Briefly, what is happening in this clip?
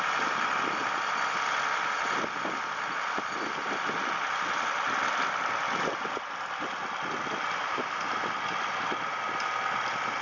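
Farm tractor's diesel engine running steadily under load as it tows a fishing boat on its trailer up the beach.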